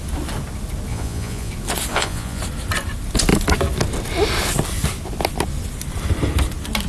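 A sheet of paper handled close to the microphone: a few sharp clicks and a short rustle about three to five seconds in, over a steady low room hum.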